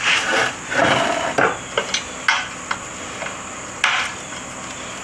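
A steel T-handle socket wrench clinking and scraping as it is fitted onto the bolts of steel armor scales and turned to loosen them a full turn each. A scraping rattle comes in the first second or so, then a few sharp metal-on-metal clicks, the loudest about four seconds in.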